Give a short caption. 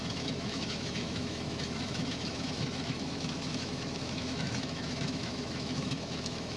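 Ford 8N tractor's four-cylinder engine running steadily under load on its newly replaced carburetor, with the steel box blade behind it scraping and grinding through gravel.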